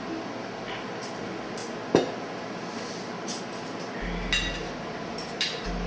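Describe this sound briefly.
Serving utensils clinking and scraping in a plastic salad bowl as a salad is tossed, with scattered light clicks and clinks of tableware.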